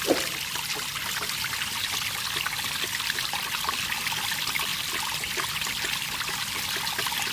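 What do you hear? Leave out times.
Muddy water pouring from two pipes onto the paddles of a small homemade water wheel and splashing into a shallow pool below, a steady rushing splatter.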